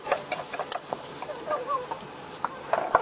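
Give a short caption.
Food sizzling as it fries in a pan while being stirred, with quick scraping clicks of a spatula against the pan.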